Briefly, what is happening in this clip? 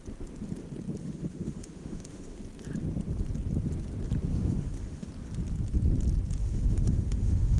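Wind rushing over an action camera's microphone on a fast downhill run on snow, with repeated swells as the edges carve and scrape through the snow in turns.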